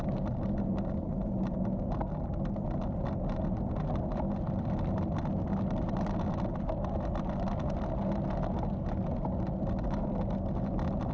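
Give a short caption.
Bicycle riding along a gravel-and-paved rail trail: a steady rush of wind over the camera microphone mixed with tyre noise, with a low hum and fine crackling ticks.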